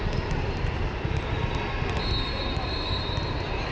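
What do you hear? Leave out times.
Steady, echoing din of a large sports hall during volleyball play.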